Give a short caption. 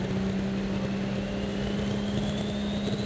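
Super stock diesel pulling truck run at full throttle.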